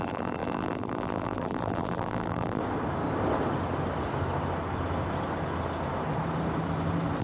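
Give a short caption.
Steady rumble of a freight train's tail end rolling away down the line, mixed with pickup trucks and cars driving over the level crossing, their engine hum rising and falling as each one passes.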